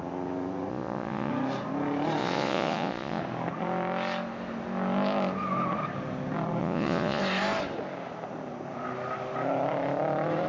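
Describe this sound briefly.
Mazda RX-8's rotary engine revving up and down as the car is pushed hard around an autocross course, with several short bursts of tire squeal through the turns.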